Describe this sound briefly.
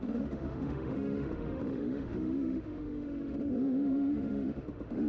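Yamaha YZ250X two-stroke dirt bike engine under way, its pitch climbing and falling repeatedly as the throttle is worked.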